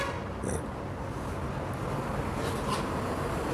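Steady noise of road traffic growing slowly louder, with a brief horn toot near the start.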